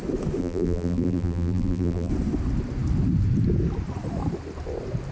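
Muffled low rumble of water moving around a camera filming underwater, with faint scattered high ticks.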